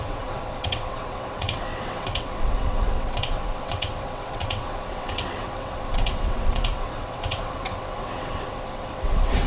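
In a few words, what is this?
computer mouse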